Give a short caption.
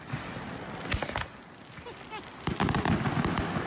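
A 36-shot 3-inch firework cake firing shell after shell.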